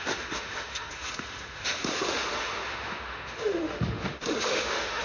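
Tennis rally: rackets striking the ball back and forth, a sharp pop about every two seconds with the loudest about three and a half seconds in, echoing in a large indoor dome hall. A short falling vocal grunt comes just before and after the loudest hit.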